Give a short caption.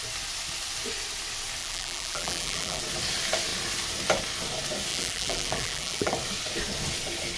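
Onions sizzling steadily in hot oil in a metal pot while cubes of butternut squash and carrot are added.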